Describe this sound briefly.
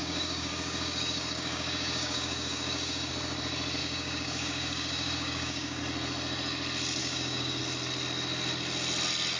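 Challenger armoured recovery vehicle's Perkins CV12 V12 diesel engine running loud as the 80-ton tracked vehicle manoeuvres, revs rising and falling several times before settling to a steadier drone. A high whine rises and falls along with the revs.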